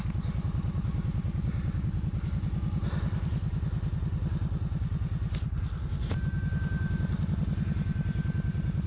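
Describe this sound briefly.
ATV (quad bike) engine running hard, revving up and down in three surges with the pitch climbing and falling.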